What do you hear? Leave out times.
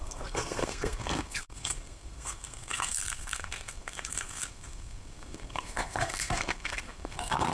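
Hard ice being bitten and chewed close to the microphone.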